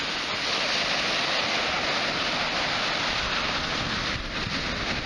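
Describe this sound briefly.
Sea surf breaking and washing over the shallows, with wind buffeting the microphone. A steady, even rush of noise.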